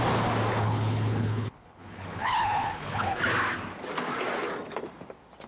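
Passenger van driving fast with a steady engine drone that cuts off abruptly, then its tyres squealing for about a second and a half as it brakes hard to a stop. A few sharp clicks follow near the end.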